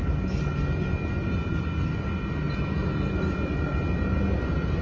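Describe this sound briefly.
Freight train's autorack cars rolling past a grade crossing at speed: a loud, steady rumble of steel wheels on rail, with a few steady high tones above it.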